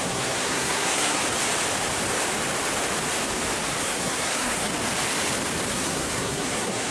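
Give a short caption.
Sea surf washing steadily against rocks, with wind buffeting the microphone.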